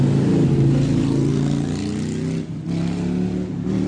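A car engine accelerating past on the road, with a steady engine note that is loudest in the first two seconds and then fades with a slight drop in pitch.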